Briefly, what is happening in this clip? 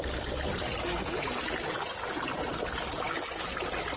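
Water trickling steadily, with a few faint clicks.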